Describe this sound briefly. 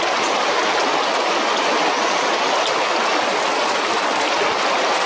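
Steady rushing of running water, like a stream.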